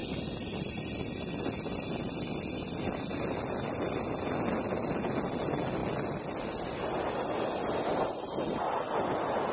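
Steady rushing wind noise on the microphone, with a brief dip about eight and a half seconds in.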